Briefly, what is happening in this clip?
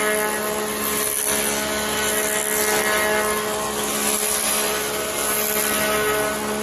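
Copy lathe turning wooden axe handles: its motors run with a steady hum while the spinning cutter wheels rasp against the handle blanks.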